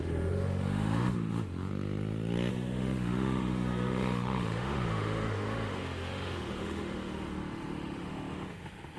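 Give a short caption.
Dirt bike engine running at low speed, its pitch rising and falling with the throttle.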